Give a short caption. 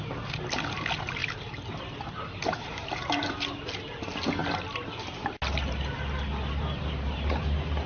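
Hands swishing and rubbing vegetables in water in a large aluminium basin: steady splashing and trickling.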